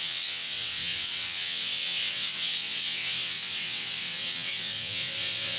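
Many small cage birds chirping and squawking together in a continuous high chatter, with a few sharper calls standing out above it.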